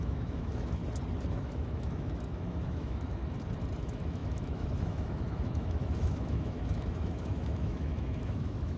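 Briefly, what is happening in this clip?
A car driving along a paved road, heard from inside the car.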